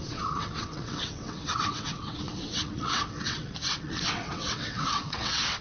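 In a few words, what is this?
hand mixing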